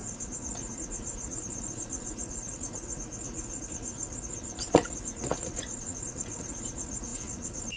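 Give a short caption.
Crickets trilling steadily in a fast, high-pitched pulse over a low steady hum.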